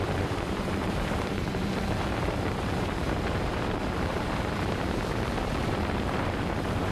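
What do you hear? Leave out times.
Small camera drone's propellers and motors buzzing steadily at close range, with a rushing noise of air on the microphone.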